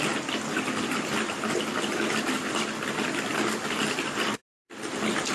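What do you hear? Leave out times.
Steady rain falling, a dense hiss of many small drop impacts at an even level.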